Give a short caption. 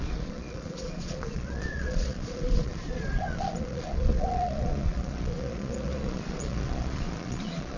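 Doves cooing in repeated phrases of short low coos.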